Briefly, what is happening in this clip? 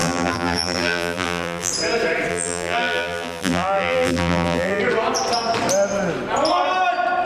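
Live game sound in a basketball gym: a ball bouncing on the court, sneakers squeaking, and players' voices echoing in the hall.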